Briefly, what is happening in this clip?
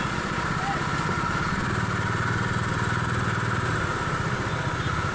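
Bajaj Dominar 400's single-cylinder engine running while riding in traffic.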